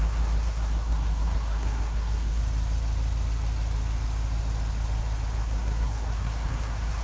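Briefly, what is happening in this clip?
The 2006 Jeep Grand Cherokee SRT8's 6.1 Hemi V8 idling with a steady low rumble that slowly grows fainter.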